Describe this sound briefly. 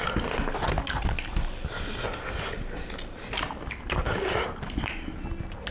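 Close-up eating sounds of people biting and chewing curry and meat eaten by hand: a run of wet clicks and smacks at an uneven pace.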